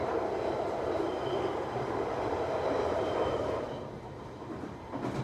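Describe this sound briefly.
Central line 1992 Stock Tube train running in a tunnel, heard from inside the carriage.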